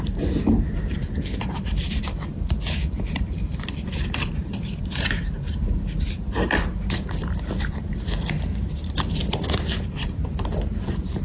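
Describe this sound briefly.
Paper instruction leaflets and cards being handled and unfolded: faint rustling and sliding of paper, with a few louder knocks.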